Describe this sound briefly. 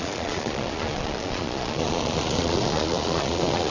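Ocean surf washing against a rocky shore, a steady rush of noise, with wind on the microphone.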